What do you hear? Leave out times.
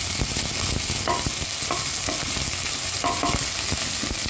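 Chopped onions, garlic and green chillies sizzling in hot oil in a stainless steel kadhai as they are stirred.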